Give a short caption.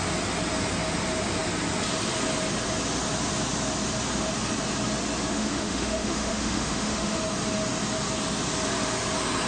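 Pet food production line machinery running: a loud, steady wash of machine noise with one constant mid-pitched whine.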